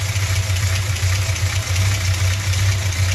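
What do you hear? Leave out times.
Chrysler slant six inline-six engine idling steadily while still warming up after a cold start, its open valve train ticking fast and evenly. The valve lash is set at six and eight thousandths, which the owner finds leaves a little ticking that he means to tighten out.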